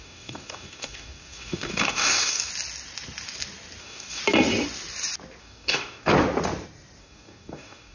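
Peeled whole onions tumbling off a wooden board into a pot of simmering cow-leg broth. About halfway through, a glass pot lid clanks down onto the pot's rim, the loudest sound. Two dull knocks follow about a second and a half later.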